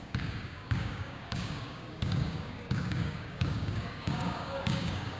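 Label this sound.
basketball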